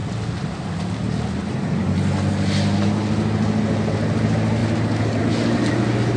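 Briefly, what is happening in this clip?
Twin outboard motors of a cabin motorboat running under throttle as the boat turns on the spot, churning the water.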